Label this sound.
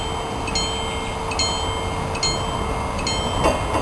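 crossing bell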